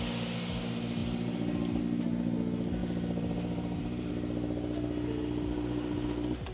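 Subaru Crosstrek's flat-four engine idling steadily. It shuts off about six and a half seconds in, followed by a sharp click.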